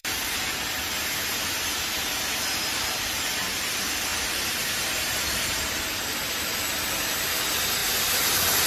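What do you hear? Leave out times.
Takamaz X-15 CNC lathe turning a part under flood coolant: the spindle and chuck run with a steady hiss of coolant spraying and splashing over the workpiece and tool.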